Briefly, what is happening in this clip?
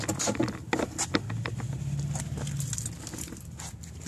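Scattered clicks and knocks of a screwdriver and screws being handled against a gate opener's plastic motor cover, over a low steady hum.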